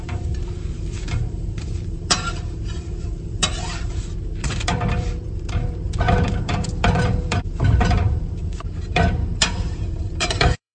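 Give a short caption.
A spatula scraping and tapping against a nonstick tawa as a besan cheela is loosened and folded over, with several sharp clicks over a low steady hum.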